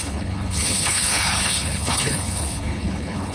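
Vertical powder packing machine running with a steady low drone. About half a second in comes a hiss of compressed air lasting under a second, typical of its pneumatic cylinders venting, followed by a light click.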